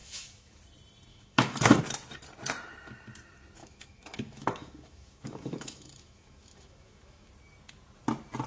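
Handling clatter on a workbench: a phone and a USB cable picked up and set down, and the cable's plugs pushed into the power bank and the phone. It comes as a string of clicks and knocks, loudest about one and a half seconds in.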